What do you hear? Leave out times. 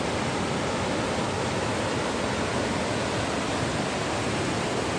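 Lafari waterfall in monsoon flood: a broad torrent of muddy water pouring over rock ledges, a steady, even rush of water.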